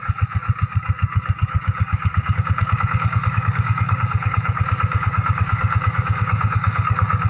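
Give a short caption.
Two-wheel hand tractor's single-cylinder diesel engine chugging steadily under load as it works the field. It grows gradually louder as it comes closer.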